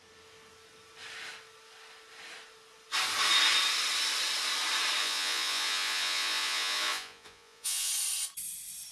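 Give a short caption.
Shot-blasting cabinet in use.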